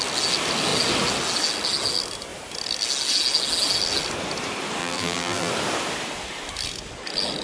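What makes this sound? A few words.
surf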